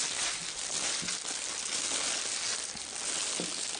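Clear plastic film wrapping crinkling and rustling as hands rummage through it in a cardboard box, a steady dense crackle.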